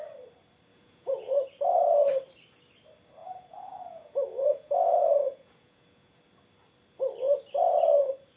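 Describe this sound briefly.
Spotted dove (tekukur) cooing steadily.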